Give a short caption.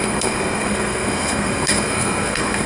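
A handful of sharp little clicks.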